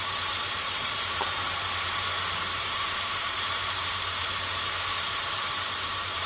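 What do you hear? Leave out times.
Personal facial steam inhaler running, giving off a steady, even hiss of steam as it is breathed through the mask.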